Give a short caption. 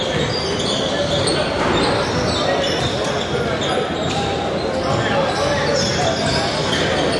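Gym hubbub: many voices talking at once, echoing in a large hall, with basketballs bouncing on the hardwood court throughout.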